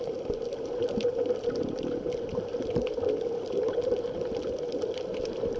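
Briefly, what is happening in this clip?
Seawater splashing and bubbling around the camera as a snorkeler goes into the sea from a boat.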